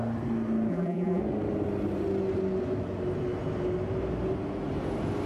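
Supercar engine running at low revs as it drives slowly past in city traffic: a steady drone that swells slightly as the car passes close, amid general traffic noise. The sound cuts off abruptly at the very end.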